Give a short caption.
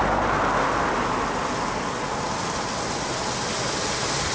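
Aquarama Stargate S111 rollover car wash gantry running a wash cycle: a steady hiss of water spraying onto a car, over the low hum of the machine's motors.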